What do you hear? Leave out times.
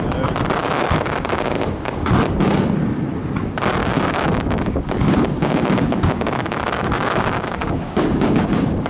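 Fireworks display: a dense, continuous barrage of shell bursts and crackling stars, one sharp report after another with no pause.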